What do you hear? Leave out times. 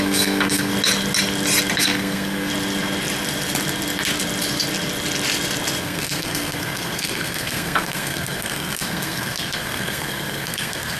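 Stew bubbling in a clay pot on a gas burner: scattered soft pops and crackles.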